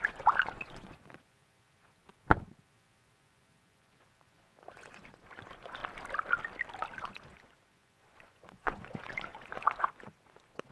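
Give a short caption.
Ural owl bathing in shallow water, splashing in three bouts as it dips and shakes its feathers.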